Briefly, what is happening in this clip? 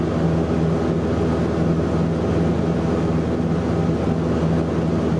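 Steady drone of a Cessna 172's piston engine and propeller in level cruise, heard from inside the cabin.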